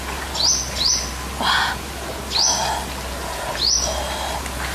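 A bird calling repeatedly: short, high chirps that sweep quickly upward, about once a second, with a few soft rustles in between and a steady low hum underneath.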